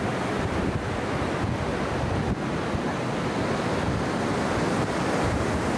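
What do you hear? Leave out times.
Pacific Ocean surf washing onto the beach in a steady, continuous wash, with wind rumbling on the microphone.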